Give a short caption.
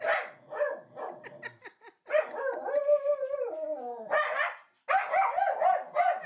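Pet dog barking repeatedly in clusters of sharp barks with short pauses between them, upset by a monkey puppet.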